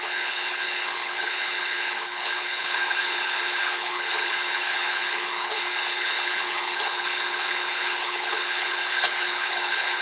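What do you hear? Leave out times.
Benchtop drill press running with a steady motor tone while its small bit drills pilot holes for screws through 2x6 boards.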